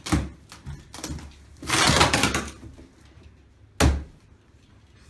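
A large cardboard box being cut open with a utility knife and its flaps pulled open: scattered clicks and scrapes of the knife and cardboard, a longer rasp of cardboard about one and a half seconds in, and one sharp knock about three and a half seconds in.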